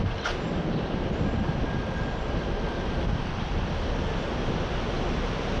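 Wind rushing over the microphone of a camera riding on a moving bicycle, a steady low rumbling haze, with one sharp click about half a second in.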